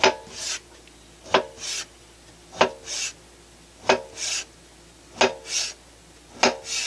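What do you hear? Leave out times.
Kitchen knife slicing an avocado on a plastic cutting board.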